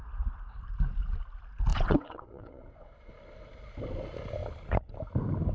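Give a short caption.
Water sloshing and gurgling close to the microphone, in irregular surges over a steady low rumble.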